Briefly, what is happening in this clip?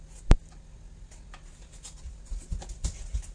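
Chef's knife peeling the skin off a bottle gourd (opo) over a wooden cutting board: faint, irregular scraping and slicing with light clicks as strips fall.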